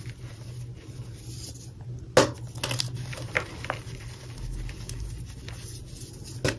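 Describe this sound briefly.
Hands crushing soft blocks of dyed gym chalk into loose powder in a bowl: a run of sharp, irregular crunches and cracks as pieces break off, with quieter crumbling and rubbing of powder between them.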